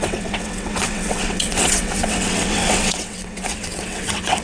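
Light, irregular crackling and clicking of bark pieces and moss in an orchid potting mix as they are handled and shifted around the roots. A steady low hum runs underneath.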